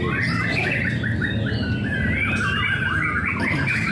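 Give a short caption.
Several caged contest songbirds singing at once: a dense, unbroken tangle of rapid chirps, trills and whistled phrases overlapping one another.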